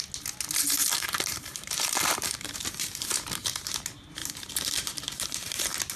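A 2022 Topps Holiday baseball card pack's wrapper being torn open and crinkled by hand: a run of crackly rustles, loudest one to two seconds in, with a second flurry about four seconds in.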